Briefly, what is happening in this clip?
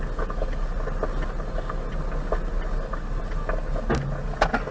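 Dashcam audio from inside a moving vehicle.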